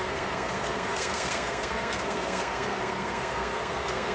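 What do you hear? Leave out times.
Sliced chicken simmering in bubbling liquid in a stainless steel pan.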